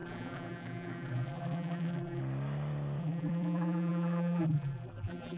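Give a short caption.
Moskvich 412's engine revving hard.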